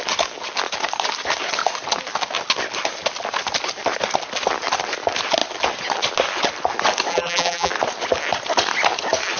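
Horses' hooves clip-clopping at a walk on a dirt-and-stone trail: irregular hoofbeats from several horses, several a second, without a break.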